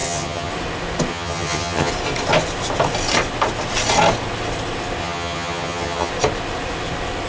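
Light wooden knocks, clicks and a short scrape as a hinged hive window panel is swung open and wooden frames are pushed along their steel frame spacers. The knocks cluster from about one to four and a half seconds in, and there is one more click near the end.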